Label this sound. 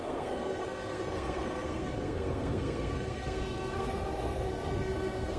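hum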